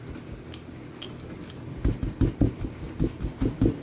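A wire whisk stirring a thick, crumbly brownie mix in a glass bowl, with faint scraping and, from about halfway through, an irregular run of soft low thumps, about three a second, as the strokes work the mix.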